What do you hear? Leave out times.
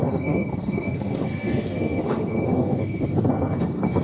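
Linde electric reach truck's warning beeper sounding in a steady run of short beeps while the truck moves.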